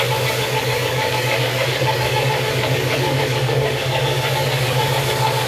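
Rotary single-disc floor scrubber running, its motor giving a steady hum as the spinning brush scrubs a soaked, soapy rug.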